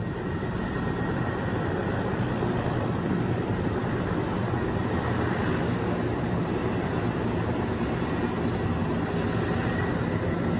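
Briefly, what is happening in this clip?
Sikorsky S-64 Skycrane heavy-lift helicopter flying with a chiller slung beneath it, its rotor running with a steady rapid chop.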